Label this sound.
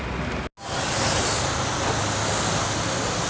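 pressure washer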